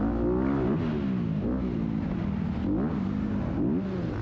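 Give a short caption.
Onboard sound of a pit bike engine racing around a dirt track, its pitch rising and falling over and over as the throttle is opened and closed through the corners and jumps, with other pit bikes running close by.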